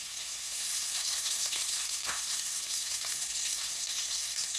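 Sliced onion going into hot mustard and sunflower oil with cumin seeds, sizzling as it starts to fry. The sizzle starts suddenly, builds over the first second, then holds steady, with a few sharp pops.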